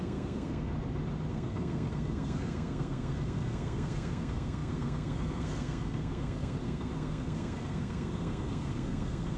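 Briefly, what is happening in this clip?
Farm machinery engine running steadily at one constant, loud level.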